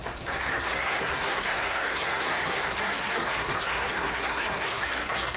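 Audience applauding, a roomful of people clapping that breaks out all at once and holds steady.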